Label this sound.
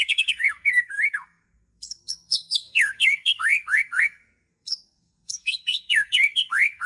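songbird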